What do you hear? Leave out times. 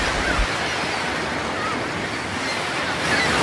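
Steady wash of sea surf with a few scattered bird calls.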